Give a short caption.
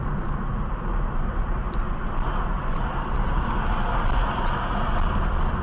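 Steady road and engine rumble of a moving car, heard from inside the cabin.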